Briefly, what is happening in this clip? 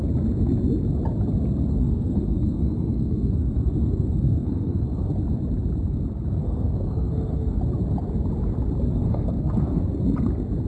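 Deep underwater ambience: a steady low rumble of water with soft bubbling and gurgling that swells now and then. A faint thin steady whine sits high above it.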